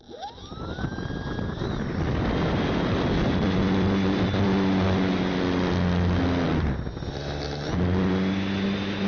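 Electric motor and propeller of a model aircraft, heard from on board. The motor spools up with a steeply rising whine, then runs at high throttle for the takeoff and climb with loud propeller and wind rush. The power drops briefly about seven seconds in, then comes back up.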